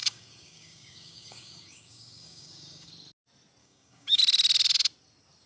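Crescent-chested babbler singing: a loud, fast rattling trill right at the start and another about four seconds in, with fainter whistled notes between.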